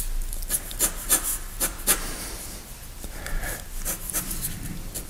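A drawing pen scratching across paper in quick short strokes, sketching the lines of a floor plan. The strokes come in two bursts, about half a second in and again near the end.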